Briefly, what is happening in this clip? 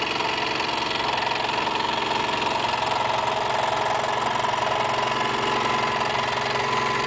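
Hegner scroll saw running steadily, its blade moving rapidly up and down.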